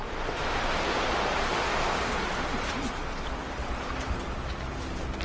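Waves washing on a pebble beach: a steady wash of surf that swells and eases, with a few sharp clicks in the second half.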